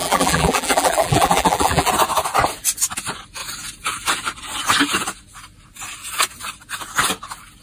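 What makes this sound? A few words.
scissors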